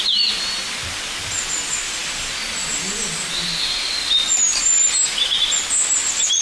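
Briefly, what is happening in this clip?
Several birds chirping and singing in short, high warbling phrases over a faint steady hiss.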